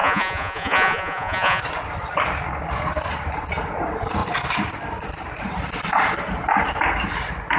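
Welding arc crackling and sizzling, breaking off briefly a few times, with scattered short sharp sounds over it.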